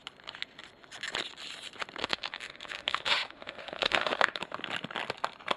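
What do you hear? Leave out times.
Foil wrapper of a trading-card pack being torn open and crinkled by hand.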